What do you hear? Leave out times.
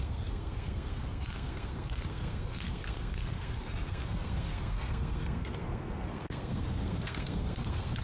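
Aerosol spray-paint can hissing in long bursts as black fill paint is sprayed onto a concrete wall.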